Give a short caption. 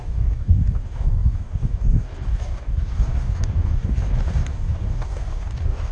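Wind buffeting the action camera's microphone in an uneven low rumble, with choppy lake water lapping at the rocky shore.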